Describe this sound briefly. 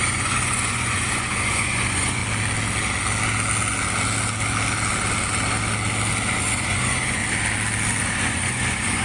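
Motorboat engine running steadily at speed with a constant low drone, and water rushing along the hull.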